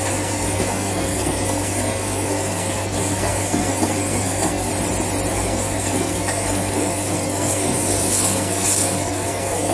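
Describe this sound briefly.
Steady hum of plastics-processing machinery.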